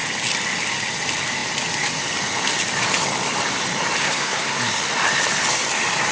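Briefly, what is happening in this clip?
Chicken pieces deep-frying in hot oil in a pan: a steady sizzle with scattered small crackles.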